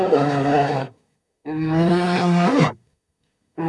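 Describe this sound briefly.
Brown bears calling in a series of deep, drawn-out vocalisations.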